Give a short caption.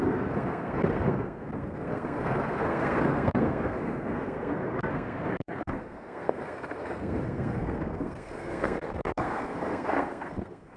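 Wind rushing over the microphone and skis sliding on snow while skiing downhill through telemark turns.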